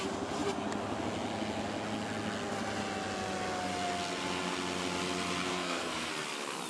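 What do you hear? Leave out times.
Devil 420 electric RC helicopter flying: motor and main rotor whine, rising and falling in pitch as it manoeuvres.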